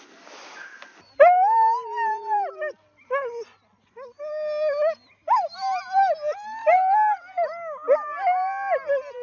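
Sled-dog huskies howling. About a second in, one long howl starts; from the middle on, several dogs howl together in overlapping, wavering notes. The dogs are worked up to set off again.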